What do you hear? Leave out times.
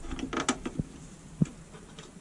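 Small clicks, knocks and ticks of the positive battery cable's lug and terminal hardware being fitted and hand-tightened on an Effekta AX M2 solar inverter's battery terminal.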